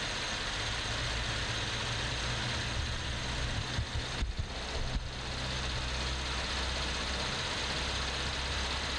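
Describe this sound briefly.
2012 Cadillac SRX's 3.6-litre direct-injection V6 idling steadily, warming up after a cold start from standing overnight.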